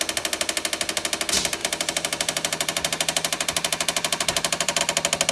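Bosch Tassimo pod coffee machine starting to brew a coffee T-disc, its pump running with a fast, even pulsing that starts suddenly and stops near the end. A short click about one and a half seconds in.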